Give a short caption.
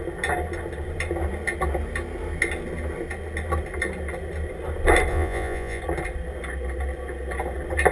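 Lifted off-road truck crawling slowly over sand and rock, heard from a camera mounted on its side: a steady low engine and drivetrain rumble with frequent rattles and knocks from the body, cage and suspension.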